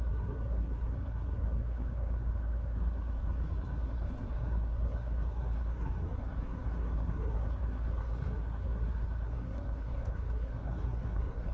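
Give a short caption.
Volvo VNL semi-truck driving on the road: steady engine drone and road noise.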